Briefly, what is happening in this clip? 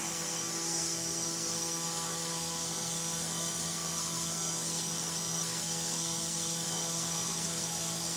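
Drone-scale propeller on a brushless-motor test stand spinning steadily at about 5,000 RPM: a faint, steady hum with a thin high whine above it.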